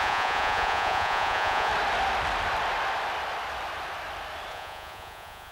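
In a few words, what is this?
crowd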